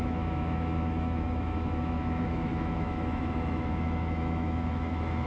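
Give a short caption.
Steady cabin drone of a Boeing 737-800 heard from a seat in the front of the cabin: a loud low hum from its CFM56 engines and the airflow, with several steady whining tones above it and a slow beat in the lower hum.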